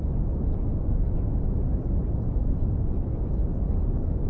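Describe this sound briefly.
A steady, low rumbling noise that does not change, with no distinct events standing out.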